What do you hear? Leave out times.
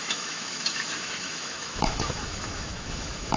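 Marinated fish pieces frying in hot oil in an iron kadai: a loud sizzle that fades steadily as the frying settles.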